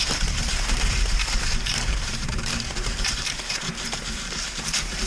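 Cross-country skis swishing and scraping over snow, with sharp crunches from pole plants now and then. A steady low rumble of wind on the camera microphone runs under it.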